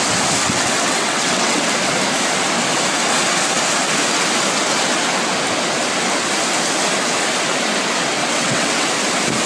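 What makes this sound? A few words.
sea waves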